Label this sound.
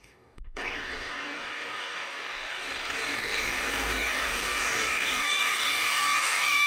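chop saw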